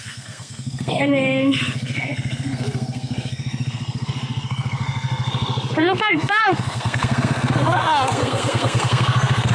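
A small motorcycle engine running at low revs as it is ridden slowly over soft, muddy grass, its note growing louder from about seven and a half seconds in. Voices call out briefly, with two loud cries about halfway through.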